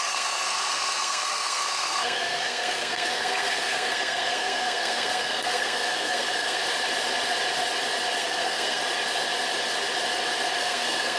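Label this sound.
lathe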